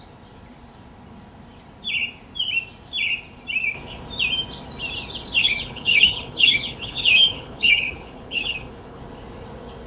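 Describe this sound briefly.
A songbird calling.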